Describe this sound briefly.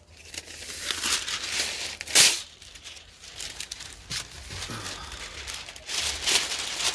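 Brown paper being pulled off a roll, torn and spread out flat, crinkling and rustling in irregular bursts, several of them sharp and loud.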